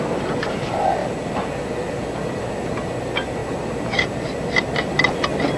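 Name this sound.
hand tools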